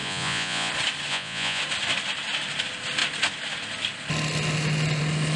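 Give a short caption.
Tractor-driven Kraffter forestry mulcher shredding brush and branches: a dense, clattering rattle of wood being chewed by the rotor.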